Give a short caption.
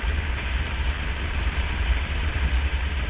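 Steady wind and road rush from a motorcycle riding at speed, with heavy low wind rumble on the bike-mounted camera's microphone.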